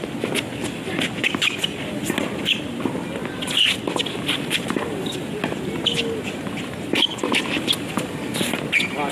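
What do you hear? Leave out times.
Tennis rally on a hard court.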